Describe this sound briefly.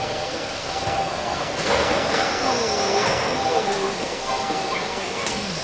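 Electric GT12 1/12-scale RC pan cars racing on a carpet track, their motors whining up and down as they pass, against a steady reverberant hall noise.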